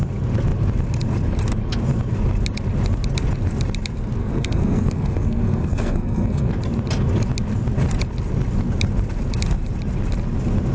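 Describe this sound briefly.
A vehicle is driving along a rough, patched forest road. A steady, loud low rumble of tyres, wind and running gear is heard, with frequent small clicks and knocks from the road surface.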